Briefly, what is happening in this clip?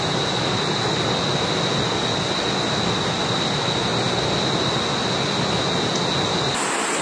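Night-time outdoor ambience: a steady high-pitched insect drone over an even rushing hiss.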